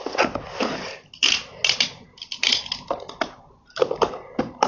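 Blunt back of a knife scraping along the seam of a cardboard toy box, splitting the tape seal, in a series of short scratchy, crackling strokes with handling taps on the cardboard.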